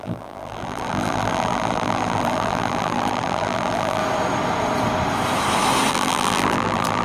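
Heavy machinery running steadily, an engine-like noise with a thin high whine over it, coming up loud about half a second in.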